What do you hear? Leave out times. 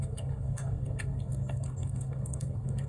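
A cat chewing and lapping wet food from a plate.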